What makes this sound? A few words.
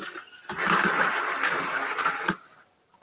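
printer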